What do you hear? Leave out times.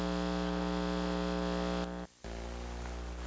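Loud, steady electrical mains hum: a low buzz with a stack of overtones.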